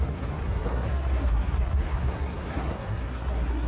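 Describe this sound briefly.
INEOS Grenadier's engine running steadily at low revs as it crawls through a muddy water crossing, with water sloshing and splashing around its tyres.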